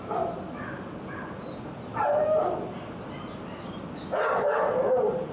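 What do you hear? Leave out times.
Shelter dogs barking in the kennels.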